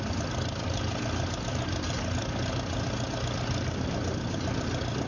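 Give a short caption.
Vintage tractor engine running steadily under load while pulling a mounted plough, a continuous low drone with no change in pace.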